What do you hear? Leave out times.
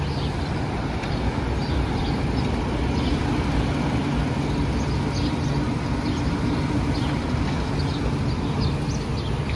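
A steady low mechanical hum, with small birds chirping briefly now and then.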